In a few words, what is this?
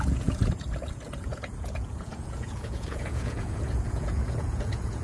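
dog drinking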